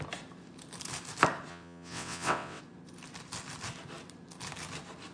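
Knife cutting romaine lettuce on a wooden cutting board: crisp crunching and rustling of the leaves, with two sharper knocks of the blade on the board about one and two seconds in.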